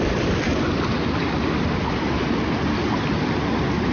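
Steady rushing of cold river water, an even noise with no rhythm.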